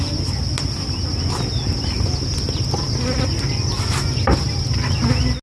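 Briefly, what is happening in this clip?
Steady high-pitched insect drone running without a break, with a few scattered light knocks.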